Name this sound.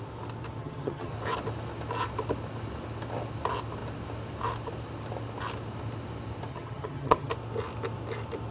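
ratchet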